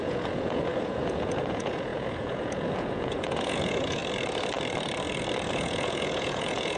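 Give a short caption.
Road bicycle riding, heard from a camera on the bike.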